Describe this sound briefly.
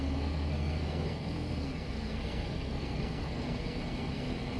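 Onboard engine sound of a Scania N94UD double-decker bus, from its five-cylinder 9-litre diesel.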